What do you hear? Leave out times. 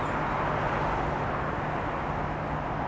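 Steady road traffic on a suspension bridge's road deck: cars passing close by beside the footway, the noise swelling and easing as vehicles go by.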